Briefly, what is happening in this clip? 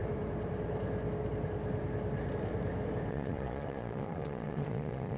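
Volvo FH truck heard from inside its cab while cruising on the motorway: steady engine and road noise with a thin whine that slowly shifts in pitch.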